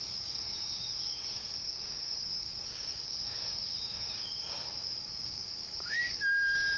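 Insects trilling steadily in a high, continuous chorus. Near the end a single whistle-like note rises and then holds for under a second.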